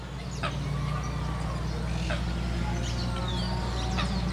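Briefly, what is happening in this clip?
Scattered bird chirps and short calls over a steady low hum.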